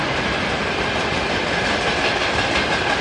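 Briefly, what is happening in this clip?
Freight train tank wagons rolling past on the rails: a steady rumble and rattle of wheels and wagons with a clickety-clack, over a thin steady high-pitched ring.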